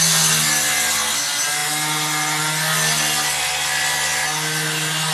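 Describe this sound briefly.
Handheld power saw with a diamond blade cutting a chase into a brick wall: a steady, even machine tone over the grinding noise of the blade in the brick.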